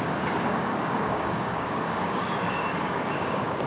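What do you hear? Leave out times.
Steady machinery and vehicle noise from a construction site, swelling and easing.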